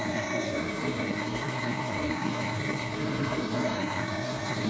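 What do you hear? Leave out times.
Machinery of a plastic film recycling line running steadily: shredder, belt conveyor and drive motors make a loud, even noise with several steady humming and whining tones.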